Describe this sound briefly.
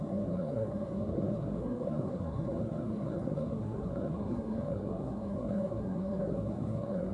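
Cabin noise inside an Embraer 190 taxiing after landing: a steady hum from its engines at taxi power and the cabin ventilation, with one clear steady pitched tone running through it.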